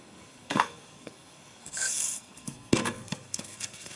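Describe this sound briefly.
A pack of baseball cards being torn open.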